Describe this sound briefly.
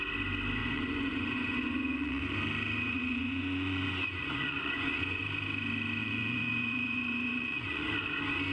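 Motorcycle engine running under way.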